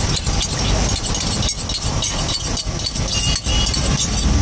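Light metal clinks and rattles of steel kitchen utensils as gravy is scraped out of a small steel bowl, over a steady low rumble of street traffic.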